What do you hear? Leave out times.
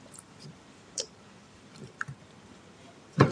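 Clear jiggle water slime squeezed by latex-gloved fingers in a thin plastic tub: sparse soft squelches and clicks.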